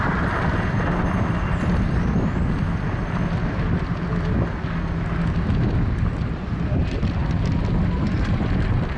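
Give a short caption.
Wind buffeting the microphone during a bicycle ride: a steady low rumble with a few light clicks and knocks.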